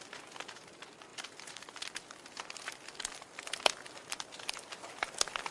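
Wood fire burning in a fireplace, crackling with irregular small pops and snaps over a faint hiss; one sharper pop a little past three and a half seconds in.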